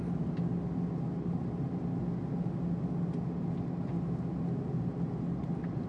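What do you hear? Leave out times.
Steady cabin noise inside an Airbus A340-300 in flight: the drone of its four CFM56 turbofan engines and the rush of air past the fuselage, with a strong, even low hum.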